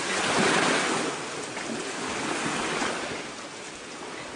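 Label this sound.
wind and water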